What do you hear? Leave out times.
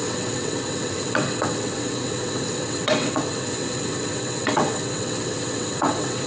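Dum aloo gravy of potatoes in tomato masala simmering and reducing in a pan.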